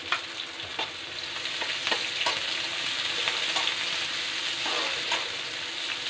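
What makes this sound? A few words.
frying onions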